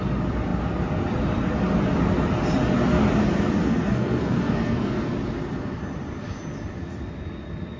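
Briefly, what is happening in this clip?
NJ Transit electric push-pull train of Multilevel coaches departing, with its ALP-46 electric locomotive at the rear.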